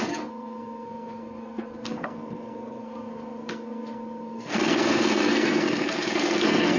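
Pfaff 335 industrial cylinder-arm sewing machine: its motor hums steadily while the machine stands, then about four and a half seconds in it sews a run of stitches through 3 mm leather for nearly three seconds before stopping.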